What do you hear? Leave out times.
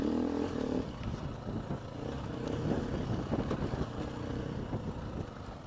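Dirt bike engine running at low speed on a bumpy, rocky dirt track.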